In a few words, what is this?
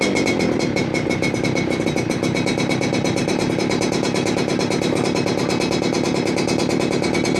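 motorcycle exhaust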